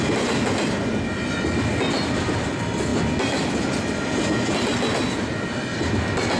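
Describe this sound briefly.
Double-stack container cars of a heavy intermodal freight train rolling past at speed: a loud, steady rumble of steel wheels on rail, broken by scattered clicks from the wheels, with a few faint, steady high-pitched tones over it.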